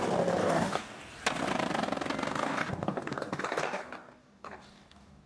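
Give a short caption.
Skateboard wheels rattling over brick paving.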